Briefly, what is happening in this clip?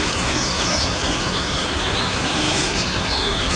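Outdoor ambience: a steady low background rumble with faint birds chirping. A few brief soft clicks and scrapes come as paste is brushed onto a paper cut-out.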